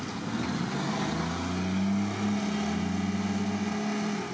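Off-road 4x4's engine revving up about a second in and held at high, steady revs, then easing off near the end.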